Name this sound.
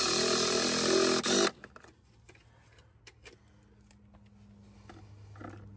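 impact driver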